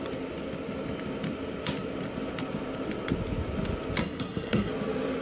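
Small screwdriver driving a screw through a servo's mounting ear into a 3D-printed plastic mount: faint scattered clicks and ticks, the sharpest about one and a half seconds in, over a low steady hum.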